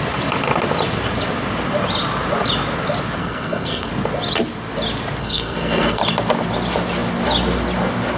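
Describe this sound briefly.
Occasional sharp clicks and small rattles of a screwdriver working the metal windscreen screws and washers on a Honda CBF125's plastic fairing. Behind them, a bird chirps over and over in short, high notes.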